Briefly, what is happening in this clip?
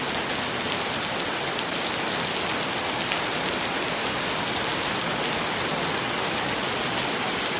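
Heavy rain falling on wet pavement and puddles: a dense, steady patter of drops splashing.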